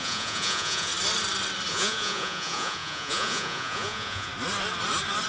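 Several youth dirt bike engines revving together, throttles blipped so their pitches rise and fall over one another.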